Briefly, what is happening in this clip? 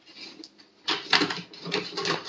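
Crinkling and rustling of mylar food-storage bags and a plastic oxygen-absorber packet being handled, in irregular stretches.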